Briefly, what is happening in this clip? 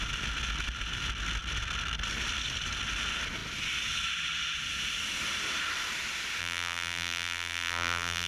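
Freefall wind rushing over a helmet-mounted action camera's microphone: a loud, steady hiss with a heavy low rumble.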